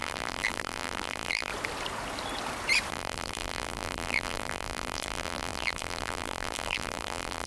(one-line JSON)
{"title": "Lone Pine, CA, USA - Birds at Sunrise on Owen's River", "date": "2022-08-26 06:10:00", "description": "Metabolic Studio Sonic Division Archives:\nDawn chorus of birds on Owen's River during sunrise. One mic placed near a tree and another mic placed near the surface of the river", "latitude": "36.62", "longitude": "-118.04", "altitude": "1106", "timezone": "America/Los_Angeles"}